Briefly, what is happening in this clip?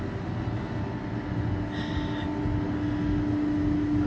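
Steady machinery hum from the SlingShot reverse-bungee ride while the capsule is held at the base before launch.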